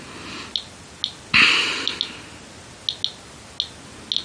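Medcom Inspector Geiger counter's audio clicker ticking at irregular intervals, about nine sharp clicks, some in close pairs, as its pancake Geiger-Müller tube counts radiation from the hood of a winter coat. The display shows around 200 counts per minute against the owner's household background of about 40, which he takes for something radioactive on the hood. A brief rush of noise comes about one and a half seconds in.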